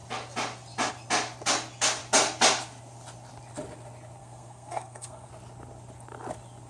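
A quick run of sharp knocks or taps, about three a second, for a couple of seconds, then a few scattered fainter ones, over a steady low hum.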